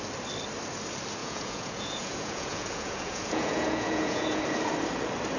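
Water from a garden hose spraying and splashing on a wet paved sidewalk: a steady, rain-like hiss. A steady hum of street traffic gets louder about halfway through.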